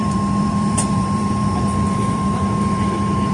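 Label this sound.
airliner cabin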